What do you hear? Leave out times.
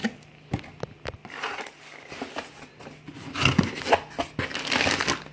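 Cardboard shipping box being opened by hand.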